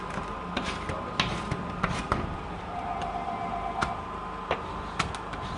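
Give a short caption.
Plastic squeegee working along the bottom edge of wet window film on glass, pressing the water out: scattered sharp clicks and taps.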